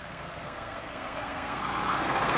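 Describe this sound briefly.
A vehicle passing by.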